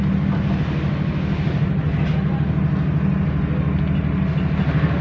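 A fishing boat's engine running steadily with an even low throb, under a constant hiss.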